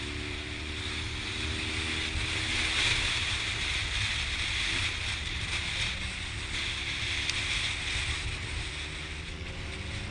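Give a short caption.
Motorcycle engine running at road speed.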